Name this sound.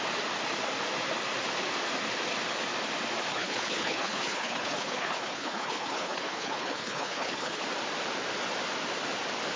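stream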